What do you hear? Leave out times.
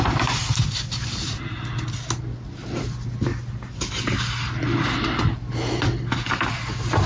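Pages of a coloring book being turned by hand, the paper rustling and crackling in irregular bursts.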